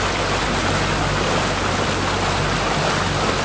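A motorboat under way on a river: a low, steady engine hum beneath the rush of water past the hull, the hum weakening near the end.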